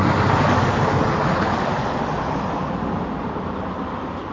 Sound effects > Vehicles
car passing near
Car traveling at approx. 60+ km/h passing by on a wet paved highway at approx. 10 meters away. Recorded in an urban setting in a near-zero temperature, using the default device microphone of a Samsung Galaxy S20+.
car, highway